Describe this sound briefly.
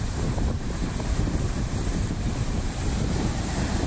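Wind buffeting the microphone over the steady rush of rough sea waves breaking and washing up a shingle beach.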